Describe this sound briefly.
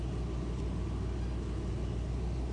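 Steam cleaner wand hissing in bursts.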